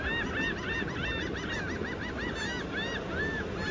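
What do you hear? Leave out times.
Laughing gulls calling.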